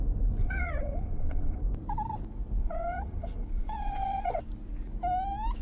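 Italian greyhound whining in a car: five high-pitched whines about a second apart, several rising in pitch and one held longer, over the car's low road rumble.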